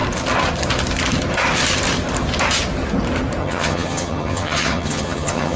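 Hands pinching crescent roll dough on parchment paper, with faint, short, irregular rustles and scuffs of the paper. One scuff about one and a half seconds in is louder than the rest.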